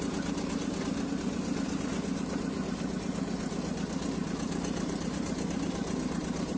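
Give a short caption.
Engine of a small narrow-gauge locomotive running steadily with a rapid, even beat as the locomotive travels along the track, heard close up from the driving position.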